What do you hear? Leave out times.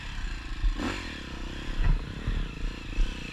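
Dirt bike engine running under load on a trail, its pitch rising and falling as the throttle is worked, with clatter from the bike over rough ground.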